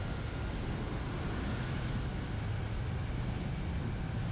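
Wind buffeting a GoPro's microphone as the rider speeds down a zipline: a steady loud rush, heaviest in the low end, with a faint steady whine above it.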